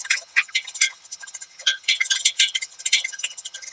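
Ash and small bits of charcoal brushed out of an offset smoker's firebox, pattering into a galvanized metal bucket as a rapid scatter of light, high ticks, with one sharper hit at the start.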